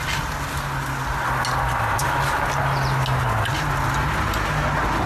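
Scattered light clicks and taps of metal tongs and utensils against a charcoal grill grate and dishes, irregular, over a steady low hum.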